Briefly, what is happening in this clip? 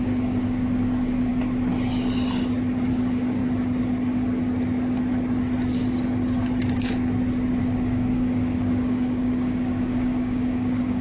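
Steady mechanical hum at one low pitch.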